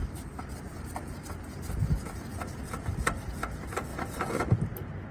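Scattered light clicks, rubs and soft knocks of a spin-on oil filter being turned off by a gloved hand.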